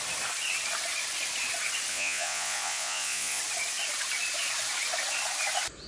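Steady rushing of running water from a small stream. It cuts off abruptly about five and a half seconds in, followed by a few low thuds.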